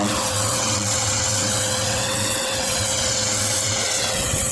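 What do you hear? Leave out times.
Kärcher high-pressure washer running: the electric pump's steady hum under the hiss of the water jet blasting the concrete.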